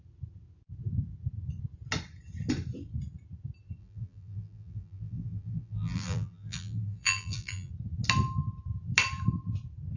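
Ceramic soup spoon clinking against a ceramic bowl, twice a little after the start and then several times in quick succession, some strikes ringing briefly. Low mouth sounds of eating run underneath.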